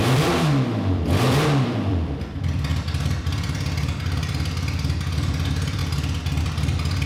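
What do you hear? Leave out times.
Specialist Components 1293cc A-series race engine in a classic Mini, with a big carburettor and no exhaust fitted, running on its first start from cold: blipped over and over, the revs snapping up and dropping back in quick succession, free revving.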